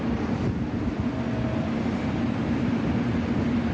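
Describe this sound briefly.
Steady low hum and rumble beside a standing JR Kyushu 813 series electric train with its doors open, with faint brief tones now and then.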